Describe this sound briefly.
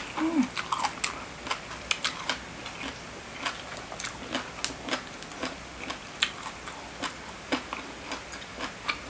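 Close-up chewing and crunching of a mouthful of spicy Thai seafood papaya salad (som tam), with many small wet mouth clicks.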